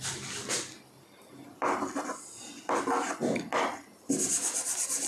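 Chalk writing on a blackboard: a series of short taps and scratchy strokes, then a longer rasping stroke near the end.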